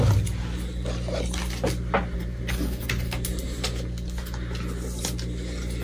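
Light clicks and handling noises of rigid plastic card top loaders being picked up and handled, with one sharper knock just after the start, over a low steady hum.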